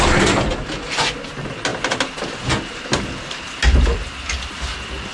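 Heavy steel train-car door being worked open, with metallic clanks and scraping and a loud heavy thump a little before four seconds in.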